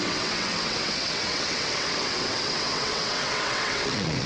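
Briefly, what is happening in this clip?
Modified pulling tractor engine at full throttle under load, getting louder as the tractor comes down the track, its pitch climbing and wavering.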